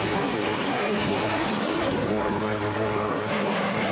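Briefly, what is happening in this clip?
Walk-behind lawn mower's small single-cylinder engine running smoothly and steadily on a 50-50 gasoline-diesel fuel mix while cutting grass.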